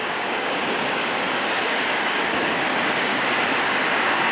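Torrential rain pouring down in a steady, even hiss that grows slightly louder.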